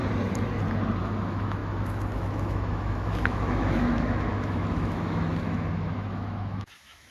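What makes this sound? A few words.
car engine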